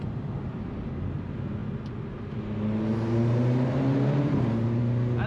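Stage 2 Audi S3 8P's turbocharged four-cylinder heard from inside the cabin over road noise. About halfway through its exhaust note, from a resonator-deleted exhaust with a 200-cell downpipe, grows louder and steadier as the revs climb slowly.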